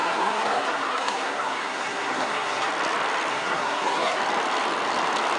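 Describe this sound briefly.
Steady rush of highway traffic and road noise heard from a road bike riding along a busy highway.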